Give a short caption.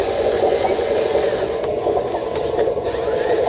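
Radio-controlled Hino model truck's electric drive motor and gearbox whirring steadily as it crawls over rough dirt towing a flatbed trailer.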